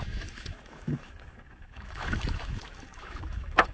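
Scattered knocks and clicks from handling gear and fish in a small fishing boat, with a short scraping noise around the middle and the sharpest click near the end.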